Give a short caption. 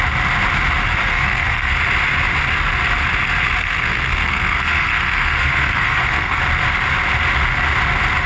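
Motorcycle cruising at steady speed on the open road: constant wind rush on the bike-mounted camera's microphone, with engine and road noise underneath.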